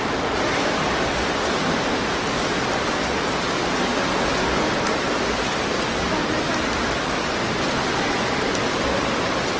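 Indoor swimming pool ambience: a steady wash of water noise from swimmers splashing through their strokes in the lanes.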